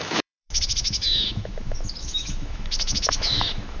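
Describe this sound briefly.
Footsteps in snow and dry grass.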